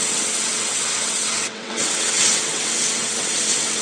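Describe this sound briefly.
Irregular scraping and clicking of a tool on a dirty engine casing.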